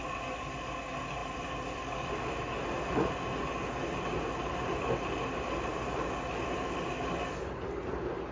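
LG washing machine running on its delicate cycle: a steady whirring with a whine in it and a couple of light knocks. It dies away and stops near the end.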